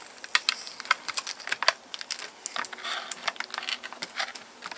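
Stiff clear plastic clamshell packaging being gripped and lifted, giving irregular sharp clicks and crinkles.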